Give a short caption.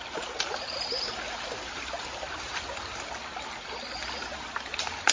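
Shallow stream water trickling and flowing steadily over stones.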